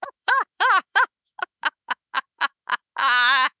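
A woman laughing hard: a quick string of short laugh bursts, about three a second, ending in one longer drawn-out laugh near the end.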